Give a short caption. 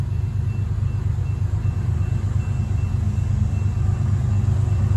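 Approaching freight train's lead BNSF GE diesel locomotives sounding the air horn in the grade-crossing pattern: long, long, short, long, with a long gap after the first blast. A steady low engine rumble grows louder as the train nears.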